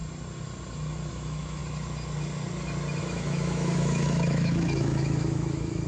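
A motorcycle pulling a cart drives past. Its engine note grows louder to a peak about three and a half to four and a half seconds in, then drops in pitch and fades a little as it goes by.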